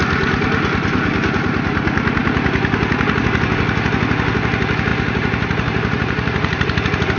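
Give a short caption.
Single-cylinder engine of a two-wheel walking tractor with cage wheels, chugging steadily under load as it plows wet paddy soil. It grows gradually fainter as the tractor moves away.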